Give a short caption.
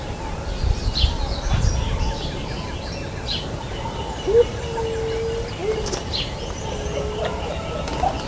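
Birds calling.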